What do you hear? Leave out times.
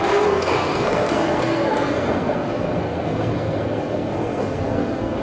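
Celluloid table tennis ball pinging off the table and bats: a couple of single bounces early.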